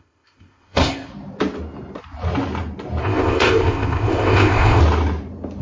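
Domestic electric sewing machine: a sharp click about half a second in, then the motor and needle run steadily for about three seconds, stitching a short seam, and stop.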